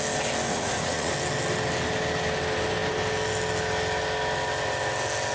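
Semi-commercial 155-bar pressure washer running, its motor and pump giving a steady hum under the hiss of the high-pressure water jet blasting mud and moss off a floor.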